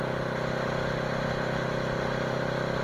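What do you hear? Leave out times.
Motorcycle engine heard from the rider's own bike.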